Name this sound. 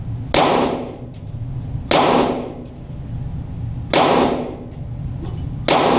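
pistol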